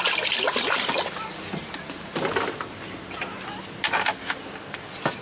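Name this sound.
pouring water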